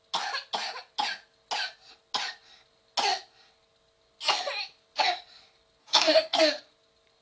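A young boy's bark-like cough: about ten coughs in quick runs, the barking cough of croup in a child who also has bronchitis.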